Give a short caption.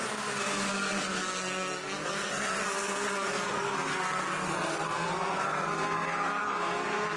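A pack of touring cars up to 1600 cc racing on a dirt autocross track.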